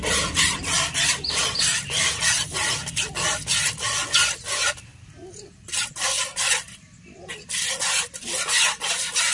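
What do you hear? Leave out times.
Cow being milked by hand.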